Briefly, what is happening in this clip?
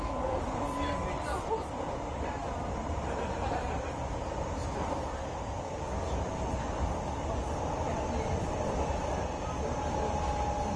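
Hamburg S-Bahn class 472 electric train heard from inside the carriage while running: a steady low rumble of the wheels on the track, with a faint whine that drifts slightly in pitch.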